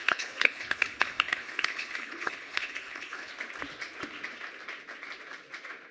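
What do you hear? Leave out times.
Audience applauding, many hands clapping at once.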